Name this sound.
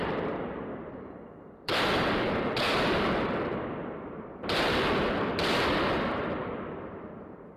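gunshot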